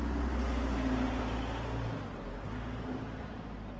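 Street traffic: a motor vehicle's low rumble passing close by, fading from about halfway through.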